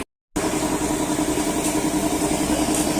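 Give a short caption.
An engine idling with a steady hum, heard as workshop background.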